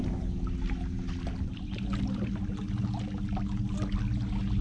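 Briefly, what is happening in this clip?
Boat's outboard motor running steadily at trolling speed.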